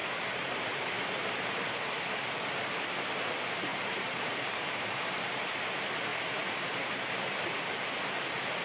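Steady rush of running water, an even hiss with no rhythm.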